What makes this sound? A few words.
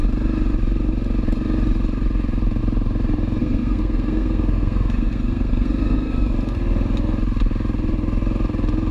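motorcycle engine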